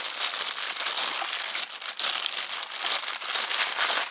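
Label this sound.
plastic bag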